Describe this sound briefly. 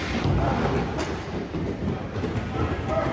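Hockey game play: a scattering of sharp cracks and thuds from sticks, puck and boards, about six in all, over a steady background of rink noise.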